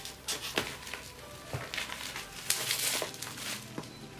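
Plastic bubble wrap crinkling and rustling as it is handled and pulled apart, with scattered sharp crackles and a louder rustle about two and a half seconds in.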